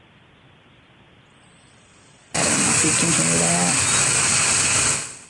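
Steady sizzling hiss of a 345-kilovolt power transmission line, the crackle of corona discharge, played back loud from a phone's speaker into a microphone. It starts suddenly about two and a half seconds in and fades out about two and a half seconds later; it sounds like a frying pan.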